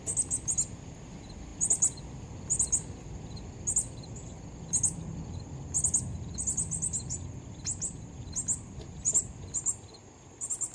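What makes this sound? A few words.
cardinal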